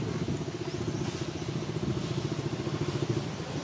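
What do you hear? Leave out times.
An engine idling steadily with fast, even pulses.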